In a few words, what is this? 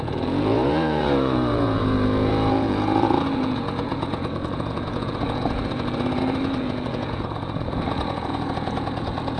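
moped engine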